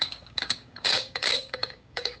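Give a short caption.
Sharp, irregular metallic clinks and taps from the steel parts of a coin ring centre hole punch being handled and set on a steel bench block, each with a short ring.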